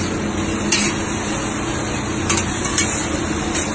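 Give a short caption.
Diced pork sizzling as it browns in a large steel wok, with a metal spatula scraping and clicking against the pan at irregular intervals as it is stirred.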